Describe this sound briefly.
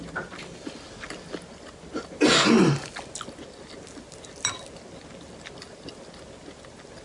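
Someone eating noodles with a fork: quiet chewing.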